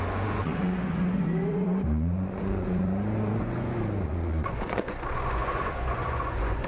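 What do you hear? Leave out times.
Off-road 4x4 truck engines revving and labouring through forest mud.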